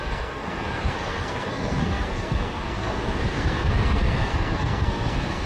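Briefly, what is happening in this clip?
Class 52 'Western' diesel-hydraulic locomotive D1015 'Western Champion', with its twin Maybach diesel engines, pulling away under power with a train of coaches.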